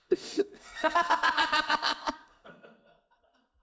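A man laughing into a close microphone: a short laugh, then a run of quick rapid ha-ha pulses lasting about a second and a half, which trails off to quiet.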